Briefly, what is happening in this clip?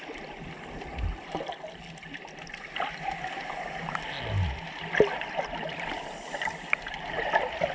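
Water sloshing and gurgling around a camera held at and just under the sea surface, with splashes and scattered sharp clicks as it moves.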